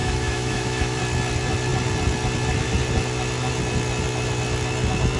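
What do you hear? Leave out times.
Power ice auger drilling through lake ice, its motor running steadily under load.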